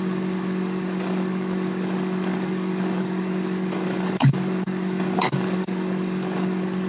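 Trading cards being handled, with two short taps about a second apart a little after halfway, over a faint steady low hum.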